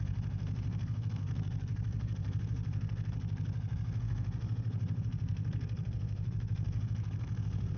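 Snowmobile engine running steadily at an even pitch, close and loud, with no revving.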